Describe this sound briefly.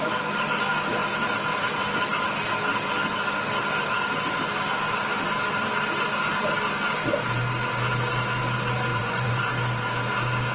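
Denford Novamill benchtop CNC milling machine running: a steady mechanical whine with a hiss.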